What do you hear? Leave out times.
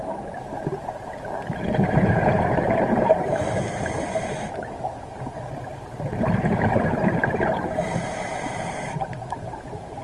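Scuba diver breathing through a regulator underwater.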